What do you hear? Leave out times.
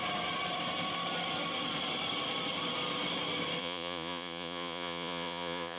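DB class 442 (Bombardier Talent 2) electric multiple units running through a station: the first draws in with its traction-motor whine falling.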